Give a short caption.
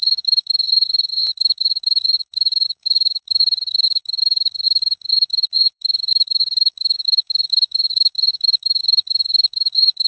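Cricket chirping.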